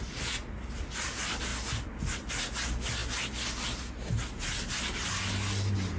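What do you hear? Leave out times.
Hands rolling and pressing a log of soft bread dough on a floured silicone mat: a soft, continuous rubbing and brushing of skin over dough and mat.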